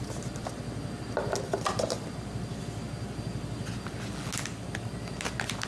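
Handling of a paperboard gift box: light taps, clicks and scrapes of card as the sleeve is slid off and the inner box is set down and lifted. The taps come in small clusters about one and a half seconds in, around four and a half seconds, and near the end.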